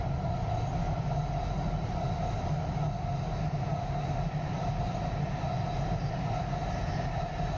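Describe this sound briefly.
E7 series Shinkansen passing at high speed.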